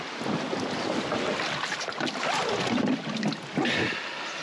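Water splashing and sloshing against the side of a boat, with wind buffeting the microphone and a few sudden knocks and thumps, the loudest about three seconds in.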